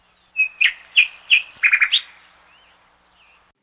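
A bird chirping: three sharp chirps about a third of a second apart, then a quick run of four, the last rising in pitch, followed by a couple of faint calls.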